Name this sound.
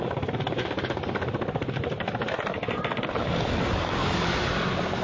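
skateboard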